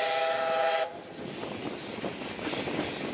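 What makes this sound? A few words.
steam whistle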